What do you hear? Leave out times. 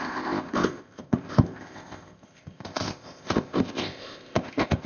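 A cardboard shipping box being unpacked by hand: scrapes, knocks and thuds as items are lifted out and set down.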